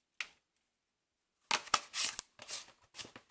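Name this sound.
spice container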